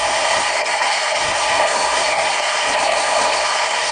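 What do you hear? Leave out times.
Colchester lathe running steadily, spinning a plastic sheet held by a pressure turning tool, a machine whine of several steady tones over a hiss.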